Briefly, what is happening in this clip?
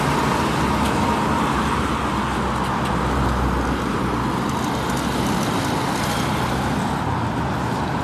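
Steady road traffic: cars and minibuses passing on a busy multi-lane road, with a continuous low engine rumble and the hiss of tyres rising and falling as vehicles go by.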